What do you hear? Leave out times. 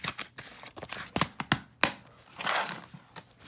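Plastic DVD cases being handled, opened and closed: scattered sharp clicks and knocks, with the rustle of paper inserts being leafed through.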